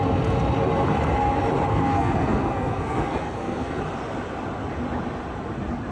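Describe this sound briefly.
Sapporo streetcar passing on street tracks.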